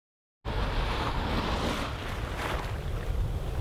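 Silence, then about half a second in, shallow surf washing in at the water's edge, with a swell of wash near the middle. Wind buffets the microphone throughout, giving a heavy low rumble.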